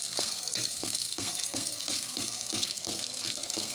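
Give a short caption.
Pangas fish fat sizzling and crackling in hot oil in a pan as it renders out its oil, with constant sharp pops and spatter.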